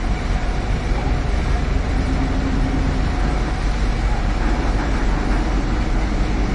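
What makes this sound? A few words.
truck engine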